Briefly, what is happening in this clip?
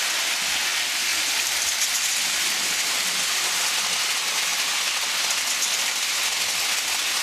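Lionel toy trains running on three-rail metal track: a steady, hissing rolling noise of wheels and motors that does not let up.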